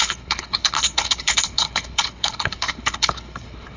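Typing on a computer keyboard: a quick, uneven run of keystrokes that stops about half a second before the end.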